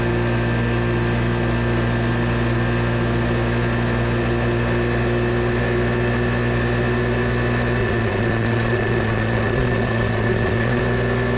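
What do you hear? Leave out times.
Polaris RZR 570's single-cylinder engine running steadily at high revs, about 7,100 to 7,200 rpm, while cruising at around 45 mph in high range on its Dalton clutch tune.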